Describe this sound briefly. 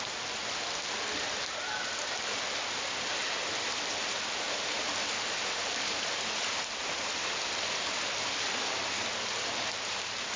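Heavy rain pouring down onto a flooded street: a dense, steady hiss.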